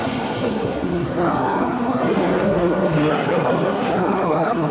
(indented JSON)
{
  "title": "Delft, The Netherlands - \"lelijke lampen joh, afschuwelijk\"",
  "date": "2012-10-05 17:10:00",
  "latitude": "52.01",
  "longitude": "4.36",
  "altitude": "5",
  "timezone": "Europe/Amsterdam"
}